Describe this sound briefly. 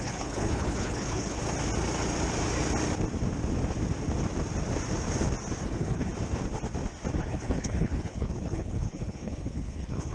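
Go-kart engine running at racing speed, heard onboard, over a dense rushing noise of wind on the microphone.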